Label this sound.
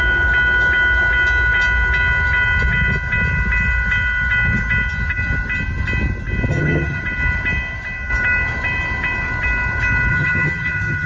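crossing bell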